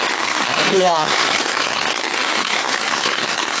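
Rain falling steadily on the tent fabric, heard from inside the tent as an even hiss. A brief voice sound about a second in.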